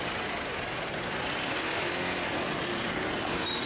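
Road traffic on a busy city street: a steady wash of passing trucks, cars and motorbikes, swelling slightly toward the end.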